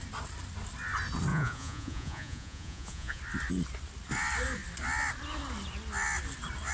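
Two dogs play-fighting: faint low growling, with a louder snarl about a second in. From about four seconds in there is a run of short, harsh calls.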